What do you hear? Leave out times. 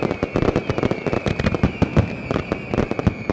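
Dense barrage of aerial firework bursts and crackle, the finale of a display.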